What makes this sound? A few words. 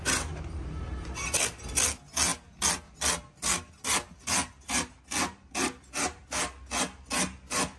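rasp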